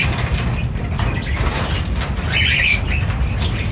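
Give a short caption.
Cockatiels chirping: about half a dozen short, high calls spread through, two of them longer, over scattered light clicks and a steady low rumble.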